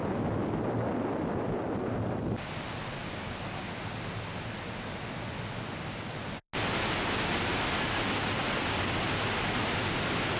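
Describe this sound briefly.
A small boat's motor running steadily, with river water rushing along the hull.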